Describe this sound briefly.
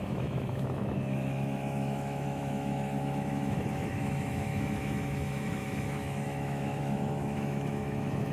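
Small fishing boat's motor running steadily under way, with wind and water noise.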